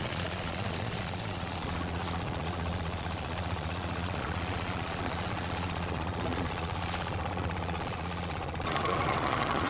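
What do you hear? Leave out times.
Motorboat engine running steadily, a loud continuous low hum.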